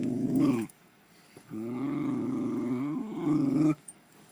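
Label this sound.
dog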